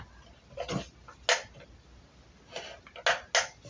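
A few sharp plastic clicks and taps from a twin-head emergency light fixture being handled: a single click about one and a half seconds in, then two close together near the end.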